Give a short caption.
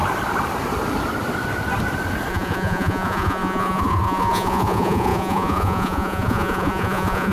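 A siren wailing.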